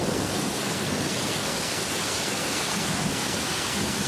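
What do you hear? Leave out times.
Heavy thunderstorm rain pouring down, a steady dense hiss.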